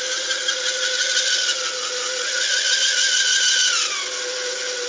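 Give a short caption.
Taig lathe turning slowly while a spring parting-off tool cuts into a steel bar: a steady whine that sags and recovers in pitch as the cut loads the lathe.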